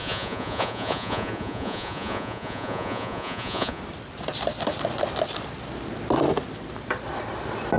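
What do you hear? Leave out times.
Cast-iron sole of a Stanley Bailey No. 5 hand plane body scraped back and forth over sandpaper while the sole is being flattened.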